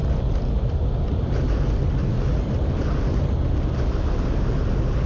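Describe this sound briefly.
A motorcycle cruising at steady road speed, heard from the rider's seat: its engine running steadily under heavy wind rumble on the microphone, all a dense, unbroken low rumble.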